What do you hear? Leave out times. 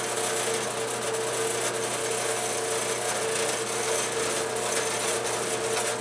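Drill press running a milling spindle, a 3/16-inch end mill cutting a slot in nylon.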